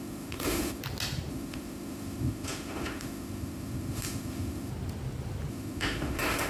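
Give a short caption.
Scissors snipping a purple lipstick stick off its plastic tube, with sharp plastic clicks as the tube and cap are handled: several separate clicks and snips.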